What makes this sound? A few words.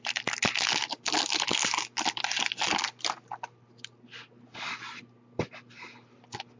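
foil wrapper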